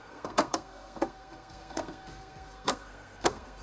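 Plastic bezel clips of a 32-inch Insignia LED TV snapping into place as the front frame is pressed down onto the panel: about six sharp clicks at uneven intervals.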